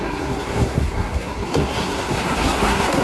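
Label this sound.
ocean waves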